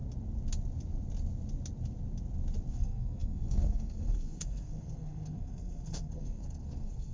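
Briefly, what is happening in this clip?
Car interior while driving: steady engine and road rumble.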